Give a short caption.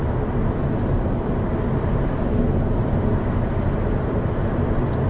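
Steady low road noise of a car being driven at a steady pace, tyres and engine running evenly, with a faint click or two.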